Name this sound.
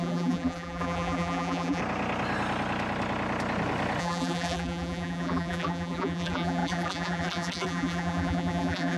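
tractor engine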